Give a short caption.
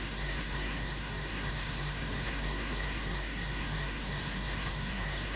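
Steady low hum with an even hiss over it, unchanging throughout; no separate sounds stand out.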